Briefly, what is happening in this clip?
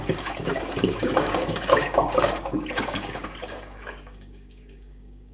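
Milk pouring from a large plastic jug into an aluminium pot, splashing as it fills.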